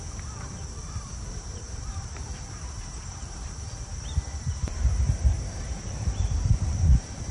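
Outdoor ambience: a steady high buzz of insects, a few short bird chirps in the first part, and wind rumbling on the microphone in gusts that grow louder in the second half.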